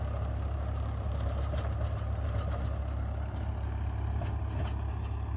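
Swaraj 855 tractor's three-cylinder diesel engine running steadily under load while it drives a rotavator through dry soil.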